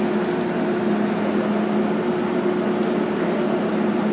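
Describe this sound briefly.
Steady machine hum: two low held tones over a constant hiss, with no change throughout.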